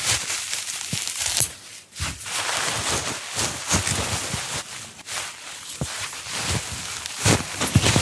Cloth - rustle - heavy - snap - clothespin
Cloth movements with occasionnal clothespin (hanging laundry outside)